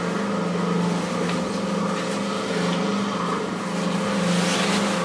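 A thin pointed tool scratching and scraping the surface of a clay form, with a longer, louder scrape about four and a half seconds in, over a steady low electric hum.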